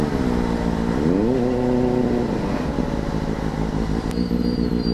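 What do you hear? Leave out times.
Benelli 600i motorcycle's inline-four engine running under way.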